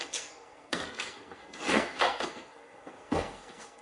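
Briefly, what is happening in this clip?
Old plastic third brake light housing being worked loose and popped out of a pickup's cab roof.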